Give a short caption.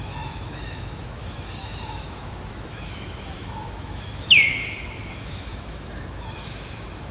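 Birds calling.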